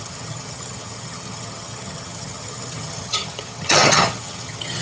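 A metal spoon scraping the softened peppers and onions around a frying pan: a short, loud scrape about four seconds in, after a small click, over a faint steady hiss.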